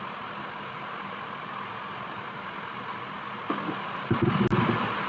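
Steady background hiss, broken about four seconds in by a short cluster of knocks and handling noise, the loudest sound here, as a hand reaches toward a stainless steel plate on a wooden table.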